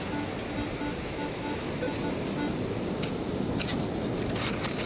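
Metal detector sounding a run of short, evenly spaced beeps, about four a second, that stop a little past halfway: a clean, unbroken tone, the sign of a solid buried metal target. Steady surf in the background, with a few sharp clicks near the end.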